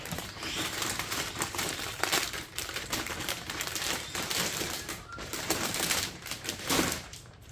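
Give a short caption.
Rustling, crinkling and clicking of packaging being handled as a machine is unpacked from its foam and box.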